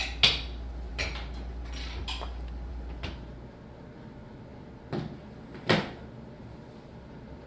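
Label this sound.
chess pieces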